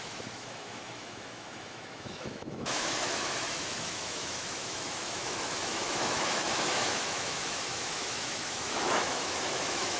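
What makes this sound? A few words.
wind and waves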